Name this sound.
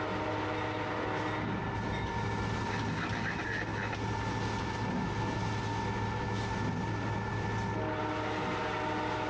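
train horn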